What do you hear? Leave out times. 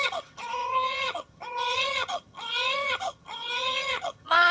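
Newborn baby crying.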